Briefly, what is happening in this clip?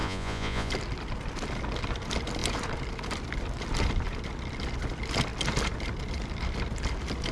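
Wind and road rumble on a GoPro's microphone during a bicycle ride, with frequent small rattles and clicks.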